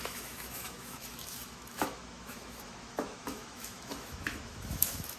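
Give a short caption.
Unboxing handling sounds: a cardboard box and a plastic-wrapped small blender jar are moved and set down on a table, giving scattered knocks, taps and light rustles over a low steady room hum.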